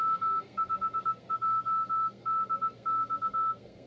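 Morse code side tone from an Arduino-based Iambino keyer's small speaker: a single steady high beep keyed in dots and dashes at about 20 words per minute, playing back the stored call sign W5JDX from memory slot one.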